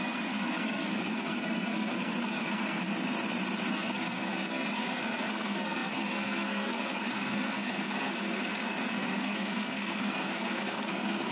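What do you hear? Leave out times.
Helicopter running on the ground, its turbine engine and rotor giving a loud, steady drone that holds at the same level throughout.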